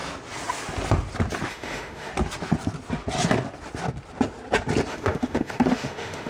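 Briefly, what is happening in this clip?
Workshop handling noises and knocks.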